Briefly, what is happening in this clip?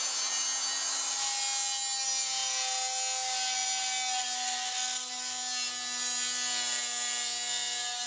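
Budget oscillating multi-tool switched on and plunge-cutting into a wooden board. It runs with a steady pitched hum.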